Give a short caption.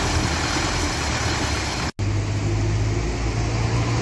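City street traffic.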